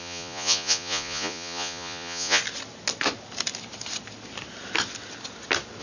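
Panini Prizm basketball cards being flipped through by hand: a string of short, sharp clicks and snaps at irregular intervals as each card is slid off the stack.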